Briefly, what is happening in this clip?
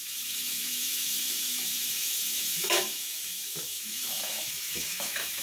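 Scouring sponge scrubbed back and forth over a bathroom sink basin, a steady scratchy rubbing.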